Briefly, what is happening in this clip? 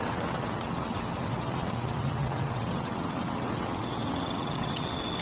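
Insects singing in a steady, high-pitched chorus.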